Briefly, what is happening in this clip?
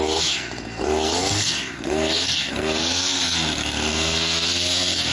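Oleo-Mac BC 530 T two-stroke brushcutter being started with its recoil cord: a couple of short pulls, a pause.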